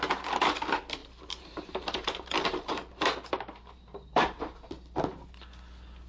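Stiff plastic toy packaging being handled and crumpled: a dense run of crackles and clicks, with a couple of louder snaps about four and a half seconds in, then it stops, leaving only a low steady hum.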